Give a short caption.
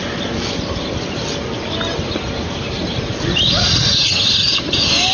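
Infant macaque screaming in distress.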